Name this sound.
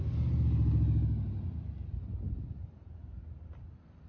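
pickup truck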